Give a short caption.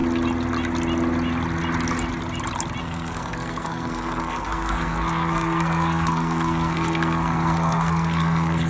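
Small electric tabletop cascade fountain running, water trickling and splashing steadily from spout to bowl, with a steady low hum underneath.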